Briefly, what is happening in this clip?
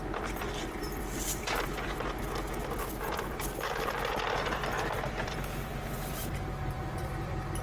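Metal parts clinking and rattling: a few separate clinks.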